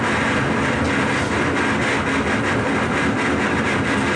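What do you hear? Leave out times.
DB class 425 electric multiple unit running steadily at speed, heard from the driver's cab: an even rolling noise from wheels and track with a few steady held tones under it.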